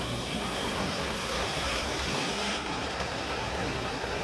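Live-steam plant of a wooden model boat running on its stand: a steady mechanical running sound under a strong hiss, which changes in tone about two and a half seconds in.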